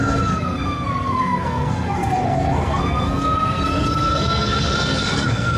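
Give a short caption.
Emergency vehicle siren sounding a slow wail: the pitch snaps up quickly.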